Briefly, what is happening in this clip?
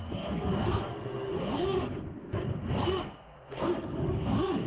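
FPV racing quadcopter's four brushless motors (iFlight Xing-E 2450 KV on a 4S pack) revving up and down in pitch with throttle changes.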